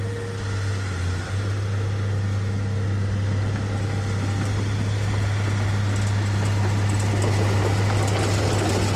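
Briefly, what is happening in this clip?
Heavy diesel engine of earthmoving machinery running without a break.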